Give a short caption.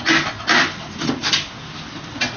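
Irregular clinks, knocks and taps of steel parts being handled as an angle grinder is seated in a steel angle-iron cut-off stand and short lengths of angle iron are set against it. A few knocks are louder, and one late on rings briefly.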